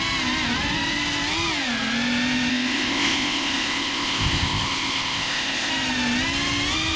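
GEPRC Cinelog 35, a small ducted FPV cinewhoop, with its brushless motors and propellers whining as it flies, heard from the camera on board. The pitch shifts up and down with the throttle, dropping about one and a half seconds in and rising again near the end.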